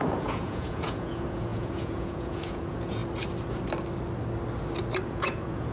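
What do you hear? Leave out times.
Scattered metallic clicks and clinks of a ratchet wrench and extension working on a car's rear suspension bolts at the wheel hub.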